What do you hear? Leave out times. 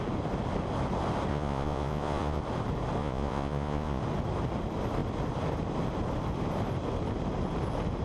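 Honda CR-X being driven at speed on a track lap, heard through a car-mounted camera's microphone: engine, tyre and wind noise blend into one loud, steady rush with no clear engine pitch standing out.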